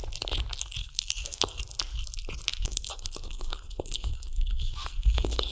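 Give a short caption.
Kitten gnawing and chewing on a raw chicken drumstick: a continuous run of small, quick crunching bites close to the microphone.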